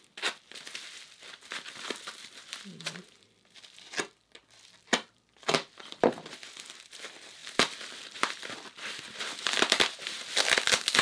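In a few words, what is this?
bubble wrap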